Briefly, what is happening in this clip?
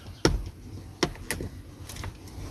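Seat-cover retaining clips on the back of a VW Passat B8 front seat clicking as the cover is pressed into place. A few separate, sharp clicks.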